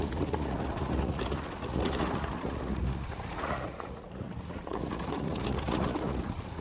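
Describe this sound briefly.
Wind buffeting an action camera's microphone during a fast electric-mountain-bike descent, mixed with the tyres and bike rattling over rough ground.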